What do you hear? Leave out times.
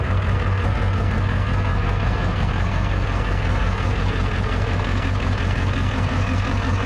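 Ford pickup's diesel engine idling steadily after a cold start, with a fast, even clatter.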